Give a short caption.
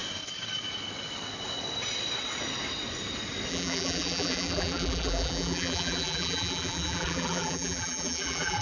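Wheels of a long CN intermodal freight train squealing against the rail on a sharp curve as the cars roll past. Several high-pitched squeals overlap, each starting, stopping and shifting pitch, over the steady rumble of the wheels.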